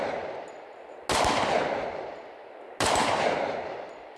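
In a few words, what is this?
pistol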